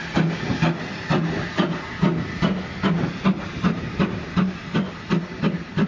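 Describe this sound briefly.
Steam-hauled train running, a steady rumble with a faint high whine.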